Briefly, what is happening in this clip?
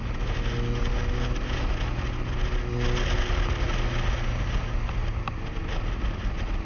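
Motorcycle engine running steadily at cruising speed, heard from the rider's seat with heavy wind noise on the microphone.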